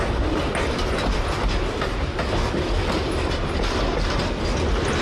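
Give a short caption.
Amtrak Auto Train autorack cars rolling past: a steady rumble of steel wheels on the rails with a running clickety-clack of many small clicks.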